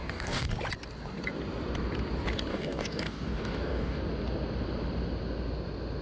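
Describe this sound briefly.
Steady rush of a flowing stream, with wind buffeting the microphone in gusts. A few sharp clicks stand out.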